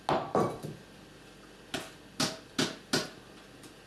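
Metal box grater being knocked repeatedly to shake out water and carrot shreds while it is cleaned: about six or seven sharp knocks, unevenly spaced, with a short metallic ring after each.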